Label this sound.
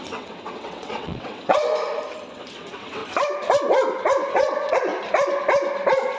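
dog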